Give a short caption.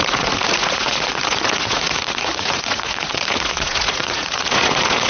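Heavy snowfall hitting the tent fabric and the ground around it: a steady dense hiss of fine taps.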